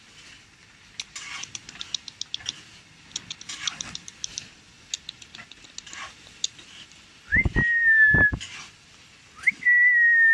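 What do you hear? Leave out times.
A person whistling to a puppy: short phrases of clear notes, some held steady and some sliding up and down. Quick runs of clicking sounds come before and between the whistles.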